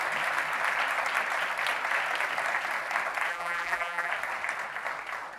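A large audience applauding, many hands clapping together, which begins to fade near the end.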